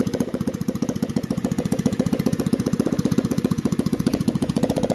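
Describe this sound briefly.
Freshly rebuilt 110cc single-cylinder four-stroke step-through motorcycle engine with an open pod air filter, on a test run.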